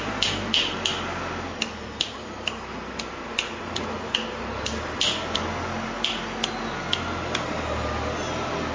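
A run of about seventeen sharp, irregular clicks from a hand, roughly two a second, stopping about seven and a half seconds in, over a steady low hum.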